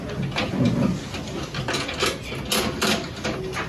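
Scattered light taps and scratches of pencils writing on paper, with worksheets being handled, at uneven intervals.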